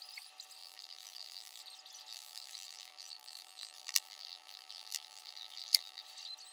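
A hand tool scraping and rubbing a small wooden part cut from a model aircraft kit sheet, with two sharp snaps, one about three and a half seconds in and a louder one about five and a half seconds in.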